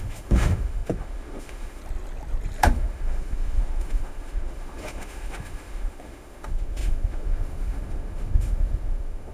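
Wind blowing across the microphone aboard a small open boat at sea, with a few sharp knocks from handling in the boat, the loudest about three seconds in.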